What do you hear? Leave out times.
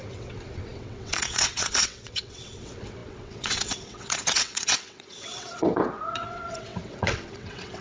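Handling noise as a raw whole chicken is handled: scattered clusters of short clicks and taps over a low steady hum.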